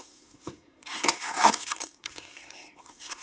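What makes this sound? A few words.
card packs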